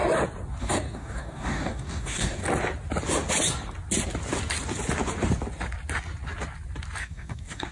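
A few sharp crunches and scuffs, the loudest in the middle, as climbing shoes step on sandy ground and crash pads.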